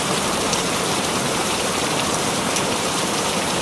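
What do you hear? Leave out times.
Heavy rain falling steadily: a loud, even hiss with countless small drop impacts through it and no let-up.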